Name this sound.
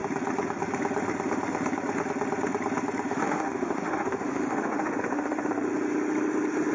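motorcycle engine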